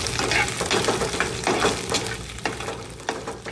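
Chopped green chillies, garlic and ginger frying in hot coconut oil, sizzling while a slotted metal spatula stirs them, clicking and scraping against the pot. The sizzle and stirring get gradually quieter toward the end.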